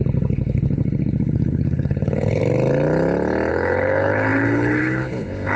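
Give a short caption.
Triumph Speed Twin 1200's parallel-twin engine through a Zard 2-into-1 exhaust, pulsing at low revs.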